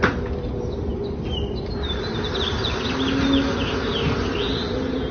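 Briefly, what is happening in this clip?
Outdoor ambience of birds chirping over a steady insect hum.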